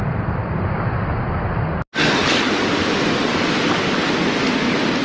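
Sea surf washing and churning around concrete pier pilings, a steady rushing noise with wind on the microphone. About one and a half seconds in, the sound drops out for an instant and comes back brighter.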